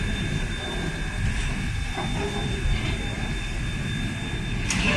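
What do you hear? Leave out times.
Baldwin-built 141R 2-8-2 steam locomotive turning slowly on a turntable.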